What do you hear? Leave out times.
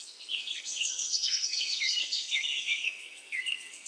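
Songbirds singing: a steady stream of high chirps and trills.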